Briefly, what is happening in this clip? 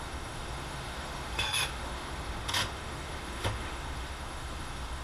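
Metal clutch parts knocking as a sintered clutch disc is handled and set onto a flywheel.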